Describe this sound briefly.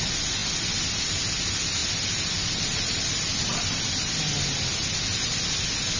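Steady, even hiss with no tone in it, with two small clicks.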